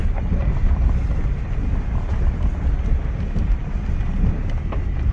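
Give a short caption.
Off-road vehicle driving slowly over a rough gravel and rock track, heard from inside the cabin: a steady low rumble of engine and tyres with a few faint knocks.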